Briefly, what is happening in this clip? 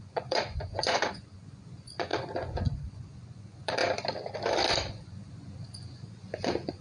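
Hard pieces being handled in a steel bowl, clinking and rattling against the metal in a string of separate short clatters.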